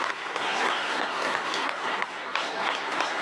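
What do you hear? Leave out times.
Audience applauding: many people clapping at once, with a few sharp individual claps standing out.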